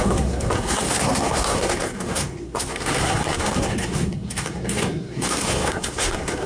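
A roll of heavy-duty woven wire field fencing being unrolled along the ground, making an uneven rustling noise.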